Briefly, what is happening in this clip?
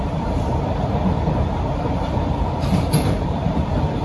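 A C151B electric metro train heard from inside a passenger car while running: a steady rumble of wheels on rail.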